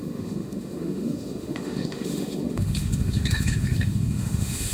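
Fuel trickling from a squeezed plastic fuel bottle through a thin tube into a motorcycle carburetor, a faint liquid fill sound, under a steady low rumble that grows louder about halfway through.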